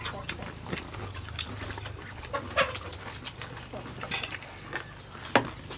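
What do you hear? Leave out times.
People eating by hand close to the microphone: chewing, lip-smacking and many small wet clicks, with a faint low hum underneath.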